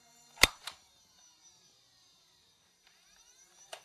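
Orange Nerf dart blaster firing: a sharp snap under a second in, a lighter click right after it, then another snap near the end.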